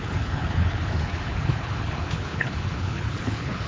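Steady low rumble and hiss inside the cabin of a 2023 Tesla Model Y rolling slowly, with the climate fan running.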